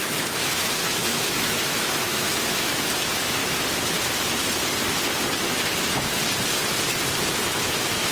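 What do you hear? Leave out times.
Heavy hail mixed with rain falling steadily, pelting a gravel drive, a pickup truck and an aluminium boat.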